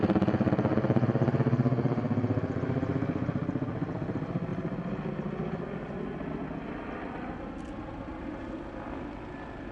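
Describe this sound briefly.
Firefighting aircraft passing low overhead.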